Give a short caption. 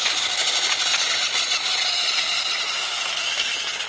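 Battery-powered Trackmaster toy engine whirring steadily as it runs along plastic track pulling a truck.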